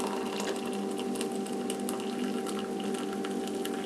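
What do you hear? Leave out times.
Hot water trickling from an electric kettle into a mug over a tea bag, over a steady hum.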